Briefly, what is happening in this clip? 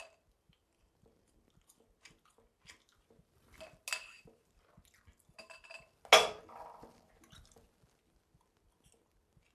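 A toothbrush and a glass are handled at a bathroom sink: a few separate knocks and clicks.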